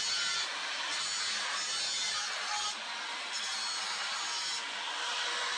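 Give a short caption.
Angle grinder with an abrasive disc grinding a forged steel machete blank.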